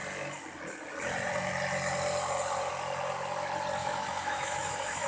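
Electric jigsaw running and cutting through an MDF panel, a steady motor whine over the blade's rattle. It dips briefly about half a second in, then runs evenly.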